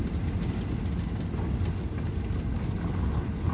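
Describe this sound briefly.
Inside the cab of a Ford-chassis Class C motorhome rolling slowly over a gravel road: a steady low rumble of the engine and tyres, with scattered small clicks and crunches from the gravel under the wheels.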